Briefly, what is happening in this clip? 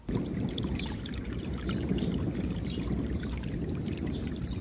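Water pouring and running across a flooded lawn.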